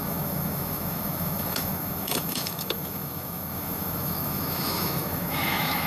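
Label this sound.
air rifle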